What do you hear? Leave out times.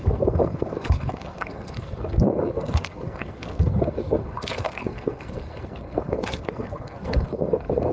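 Kayak paddle strokes.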